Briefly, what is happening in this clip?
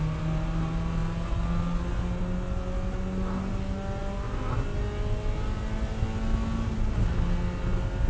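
Spec Miata race car's four-cylinder engine heard from inside the cockpit, first running near 6,000 rpm.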